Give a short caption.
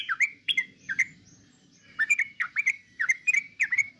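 Yellow-vented bulbul (trucukan) singing and chattering: fast, dense runs of bubbly chirps that break off briefly a few times.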